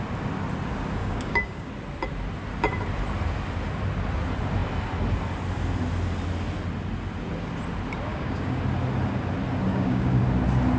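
A few sharp clinks of a metal spoon and chopsticks against a ceramic noodle bowl, about one and a half to two and a half seconds in, over steady traffic noise. A low engine hum grows louder near the end.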